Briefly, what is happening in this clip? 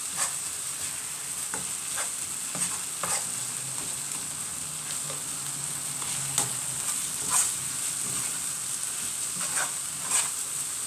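Chopped onion, shallot and ground garlic-candlenut paste sizzling steadily as they fry in margarine in a pan, with the spatula clicking and scraping against the pan now and then as it is stirred.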